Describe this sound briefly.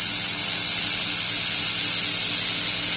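Handheld laser welder laying a continuous weld along a sheet-metal seam.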